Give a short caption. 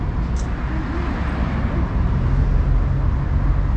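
City street traffic: a steady low rumble of car engines and tyres, with cars passing by that swell and fade several times.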